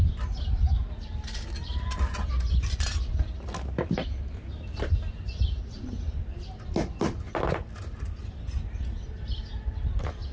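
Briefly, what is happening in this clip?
Scattered sharp clicks and taps of thin sheet-metal pieces being handled and fitted onto an old gas stove's metal frame, some coming in quick pairs and clusters. Faint bird calls sound in the background.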